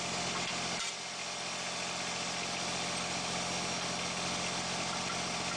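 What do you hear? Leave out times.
Kubota BX24 tractor's three-cylinder diesel engine idling steadily.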